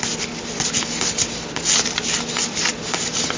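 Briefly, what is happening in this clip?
Stiff game cards being flipped through and slid off one another by hand: a quick, irregular run of soft snaps and clicks.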